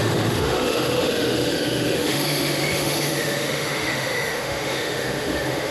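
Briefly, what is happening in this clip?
Electric motor and geared drivetrain of a 6x6 RC crawler truck whining as it crawls over rock.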